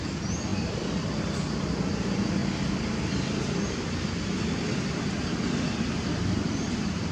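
Steady outdoor background noise, a low rumble with a hiss over it, of the kind distant road traffic makes. Two faint short high chirps come through it, about half a second in and again near the end.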